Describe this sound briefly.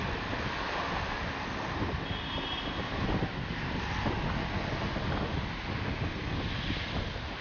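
Wind buffeting an action camera's microphone while riding a road bicycle, a steady low rumble with no breaks.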